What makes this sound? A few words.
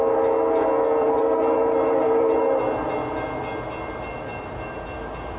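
train horn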